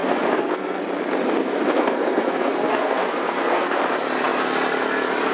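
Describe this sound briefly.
Two-stroke Yamaha Enticer 340 snowmobile engine running hard under throttle.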